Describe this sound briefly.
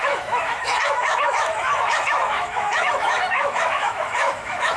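A large pack of hunting dogs yipping, barking and whining over one another in a steady, excited chorus, held on leashes before release for the boar chase.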